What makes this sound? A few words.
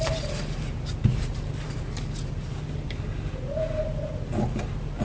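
scissors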